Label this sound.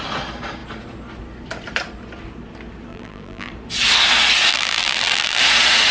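frying chicken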